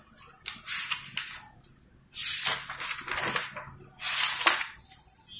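Paper pages of a printed book rustling as they are turned by hand, in several short bursts.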